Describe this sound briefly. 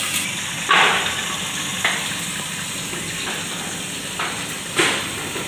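Pieces of katla fish frying in hot oil in a lidded pan: a steady sizzle broken by several sharp spitting pops.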